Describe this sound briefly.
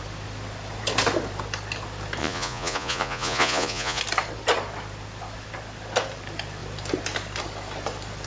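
A New Holland mini excavator's engine running steadily while its bucket tears into a beaver dam, with sticks and branches cracking and snapping in clusters.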